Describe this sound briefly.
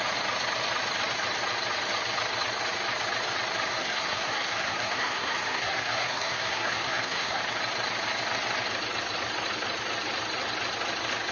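Hino 500 truck's turbocharged diesel engine running steadily at idle, with the turbocharger's whine over the engine note.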